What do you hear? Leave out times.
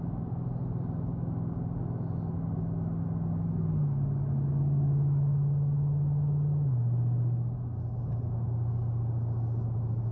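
Nissan Z sports car's engine and road noise heard from inside the car while driving, a steady low drone.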